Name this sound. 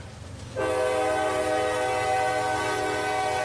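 train horn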